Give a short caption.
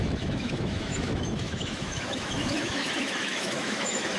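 Wheels of a miniature railway train running along the track, with a high squeal from the wheels that comes and goes several times on the curve.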